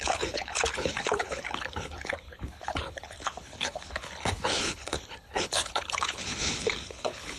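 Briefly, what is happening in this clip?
A sow eating melon, rind and flesh, held to her mouth, chewing in a long run of irregular crunching bites.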